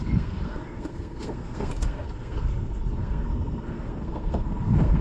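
Low, uneven wind rumble on the microphone over water moving against a kayak hull, with a few faint clicks.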